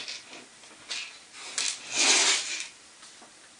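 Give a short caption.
Irregular clicks and ticks of a small precision screwdriver turning screws out of a laptop's plastic underside.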